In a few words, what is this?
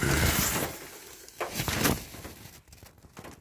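handling noise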